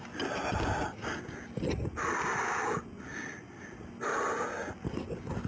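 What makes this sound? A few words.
breathing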